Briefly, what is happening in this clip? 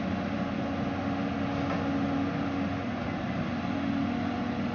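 Caterpillar 320D excavator's six-cylinder diesel engine running steadily as the hydraulics work the boom and bucket.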